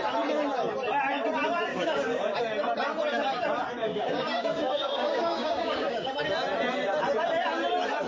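Crowd chatter: many men talking over each other in a packed room, a steady babble of overlapping voices with no single voice standing out.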